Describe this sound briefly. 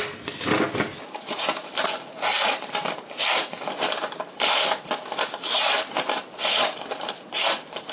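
Camillus Guise Camo folding knife blade slicing through material in cutting tests. The first two-thirds are long drawn slicing strokes.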